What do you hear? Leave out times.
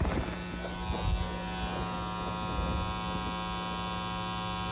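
Pen-style tattoo machine running with a steady electric buzz as it inks the skin.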